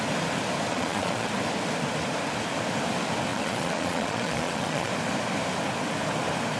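Meltwater river rushing in small rapids over a sand bank: a steady, even sound of fast-running water.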